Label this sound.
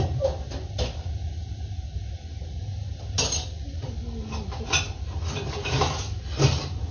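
dishes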